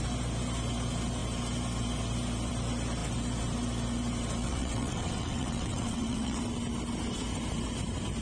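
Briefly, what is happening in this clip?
A tricycle's motorcycle engine running steadily while the rider travels in the sidecar, with road and wind noise under a constant engine hum.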